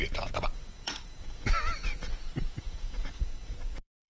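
Several sharp clicks from a computer keyboard and mouse, with a voice heard in short snatches between them.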